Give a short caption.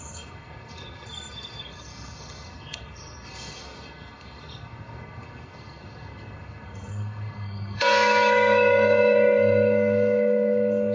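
Mission bells on a stone bell wall, rung by hand with ropes.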